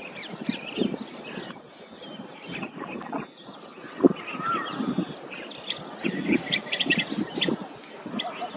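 Many birds calling at once: overlapping chirps and whistles, with lower calls beneath them and one sharp click about four seconds in.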